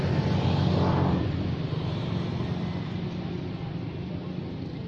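A motor engine running with a steady low hum, fading gradually from about a second in.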